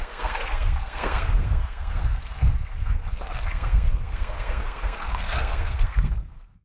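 Rushing, rumbling noise of wind and surf with irregular surges and a heavy low rumble, fading out near the end.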